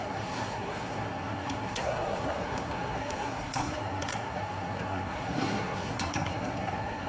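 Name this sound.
hex key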